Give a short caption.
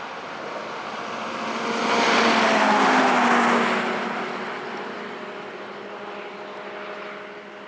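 A motor vehicle passing at speed on a highway.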